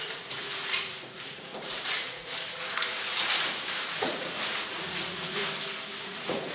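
Paper sticky notes rustling and crinkling as they are scooped up in handfuls and pressed together, in uneven spells with a few sharper crackles.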